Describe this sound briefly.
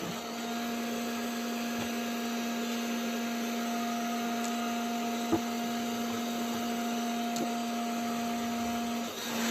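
Steady electrical hum from a plastic-welding iron being pressed onto an ABS weld bead to heat and flatten it. The hum cuts out briefly a few times, with a few light taps.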